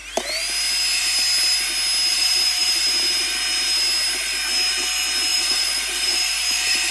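Small handheld desktop vacuum cleaner switched on, its motor rising quickly to a steady high whine as it sucks up plastic sanding dust from a sheet of paper. It is switched off and winds down near the end.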